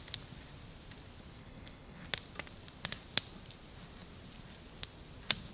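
Small wood campfire crackling softly, with scattered sharp pops.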